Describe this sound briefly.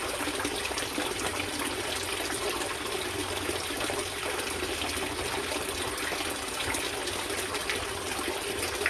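Several thin streams of water pouring from pipes into a koi pond, splashing steadily onto the surface.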